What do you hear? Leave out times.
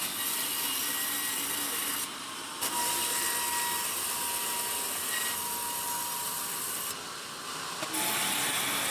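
Band sawmill blade cutting through a teak log.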